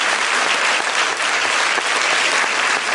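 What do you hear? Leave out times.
Audience applauding: steady, even clapping from a large seated crowd after a choir performance.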